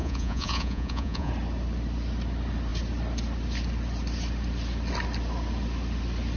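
Scattered light clicks and rustles from a fishing rod being handled close to the microphone, over a steady low hum.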